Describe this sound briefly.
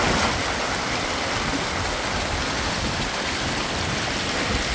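Muddy storm floodwater rushing down an eroded hillside gully, with rain falling.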